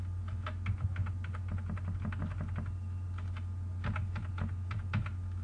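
Computer keyboard keys clicking in quick, irregular strokes as copied text is pasted over and over into a text box, over a steady low electrical hum.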